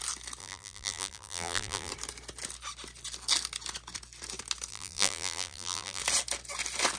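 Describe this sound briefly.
A trading-card pack's foil wrapper being torn open and crinkled by hand, a continuous run of sharp crackling and tearing.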